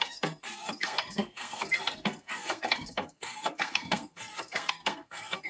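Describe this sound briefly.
Knife blade of laminated CPM 15V steel drawn through rope under a weighted rope-cutting test rig, a quick succession of short rasping, scraping strokes.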